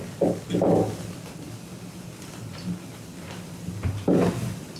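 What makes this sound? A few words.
voice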